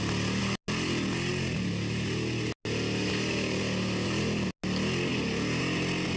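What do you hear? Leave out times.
Lifted pickup truck's engine revving hard under load as its spinning tyres churn through a mud bog pit, the pitch climbing and falling with the throttle.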